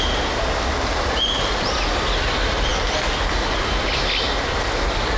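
Azure-winged magpies calling, the birds' fuss over a chick fallen into the shrubbery: a few short high notes in the first half and a brief rougher call about four seconds in, over a steady low background rumble.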